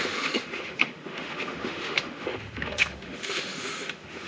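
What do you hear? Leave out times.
A person chewing a big mouthful of McDonald's Double Big Mac close to the microphone: wet, smacking mouth sounds with irregular small clicks and light crunches.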